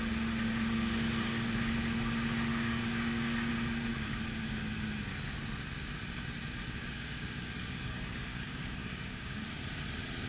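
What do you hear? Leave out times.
Motorcycle engine running at low, fairly steady revs, heard from on board, with other motorcycles riding close alongside.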